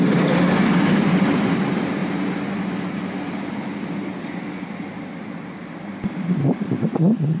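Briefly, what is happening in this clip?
Diesel multiple unit passenger train approaching and passing close by.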